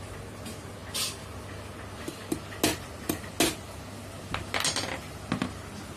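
Sharp metal clicks and knocks, about six of them at uneven intervals, the loudest about three and a half seconds in, as the needle bar and shuttle parts of a Bharat full-shuttle sewing machine are handled and adjusted so the needle just touches the shuttle point. A steady low hum runs underneath.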